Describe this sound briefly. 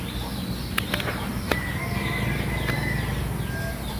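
Small birds chirping over and over in short falling notes, with a few brief whistled notes, above a steady low rumble.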